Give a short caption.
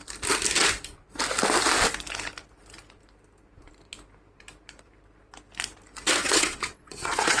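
Plastic bags and packets of mothballs crinkling as they are handled and shifted about in a cardboard box.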